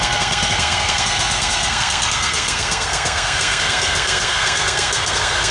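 Two-stroke motocross dirt bike engine idling steadily, leaving a haze of blue exhaust smoke.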